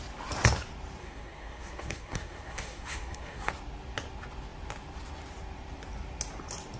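Hand-stitching a leather wallet: thread pulled through the stitch holes in short scratchy strokes, along with light handling of the leather and needles, with one sharper click about half a second in.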